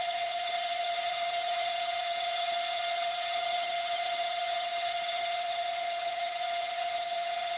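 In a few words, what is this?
metal lathe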